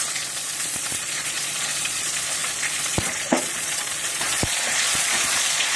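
Sliced onions sizzling in hot mustard oil in a wok, starting suddenly the moment they are dropped in and frying steadily. A few sharp knocks of the spatula on the pan as they are stirred.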